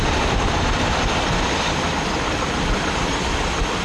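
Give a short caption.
Longboard wheels rolling on rough asphalt with wind rushing over the microphone.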